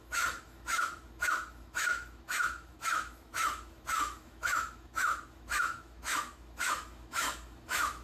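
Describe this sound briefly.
Breath of fire through an O-shaped mouth.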